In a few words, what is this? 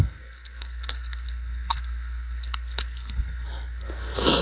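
sniff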